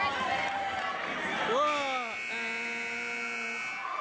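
Basketball gym scoreboard horn sounding the end of the game: one steady buzz starting about two seconds in, lasting under two seconds and cutting off suddenly. Players and onlookers shout just before it.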